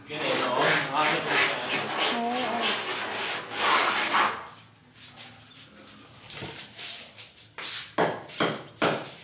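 Steel file scraped over a rough plastered concrete wall: a continuous rasping scrape for about four seconds, then a lull, then a run of short, regular strokes at about two to three a second near the end.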